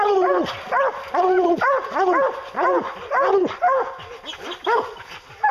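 English hounds baying at a tree with a treed black bear in it: loud, repeated barks, about two a second, from more than one dog, each bark rising and falling in pitch. This is the tree bark that tells the hunter the bear is up the tree.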